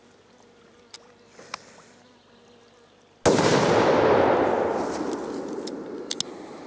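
A firecracker goes off with a single sharp, loud bang a little over three seconds in. Its rolling tail dies away over about three seconds.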